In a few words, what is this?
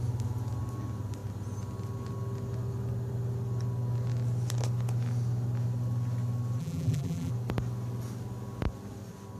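rumble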